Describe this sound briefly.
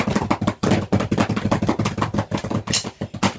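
Drumsticks beating on pillows in quick, uneven strokes, a beginner hitting freely.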